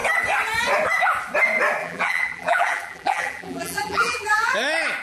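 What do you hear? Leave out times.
Pitbull puppies yipping and whining in a quick, continuous run of short high-pitched calls.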